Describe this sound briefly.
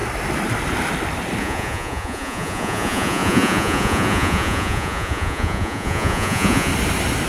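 Small ocean waves washing up onto a sandy shore, the surf swelling and easing as each wave runs in and draws back. Wind buffets the microphone with a low rumble.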